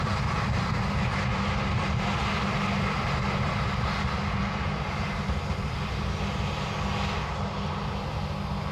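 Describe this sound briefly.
Locomotive-hauled inspection train running past and moving away: a low rumble of wheels on rail.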